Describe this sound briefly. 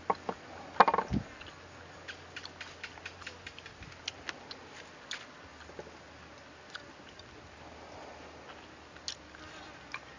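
A person eating: chewing, with many small sharp clicks of bamboo chopsticks against a ceramic sauce bowl and plate.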